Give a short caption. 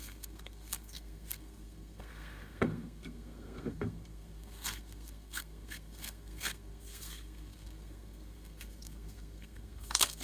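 Hands stirring loose plastic sequins and squeezing and stretching glossy slime: crackling clicks and rustles with sticky pops.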